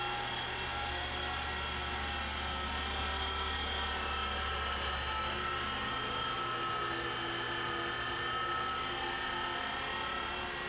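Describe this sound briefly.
E-flite Blade SR120 micro electric RC helicopter in flight: a continuous high whine from its electric motors and rotors, the pitch wavering slightly as it manoeuvres.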